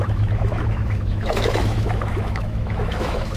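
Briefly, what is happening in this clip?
A small hooked fish being cranked in on a baitcasting reel, splashing in the shallows a few times before it is landed, over a steady low hum.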